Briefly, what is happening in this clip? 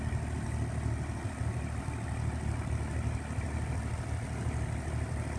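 Massey Ferguson 35 tractor engine running steadily with a low note while pulling a mounted plough through the soil.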